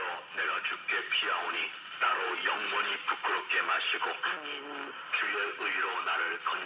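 Korean-language talk played through the small speaker of an AVI Radio FM/SCA receiver tuned to an SCA subcarrier station on 104.3 FM, with steady hiss under the voice.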